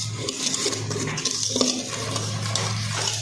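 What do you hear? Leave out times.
A metal utensil stirring and scraping against a stainless steel mixing bowl with frequent small clinks, creaming butter and powdered sugar together by hand.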